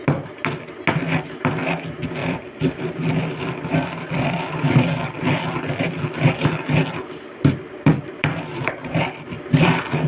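A pestle pounding and grinding dry eggshells in a mortar, crushing them to powder. Sharp knocks about twice a second give way to steadier grinding in the middle, and the knocks return near the end.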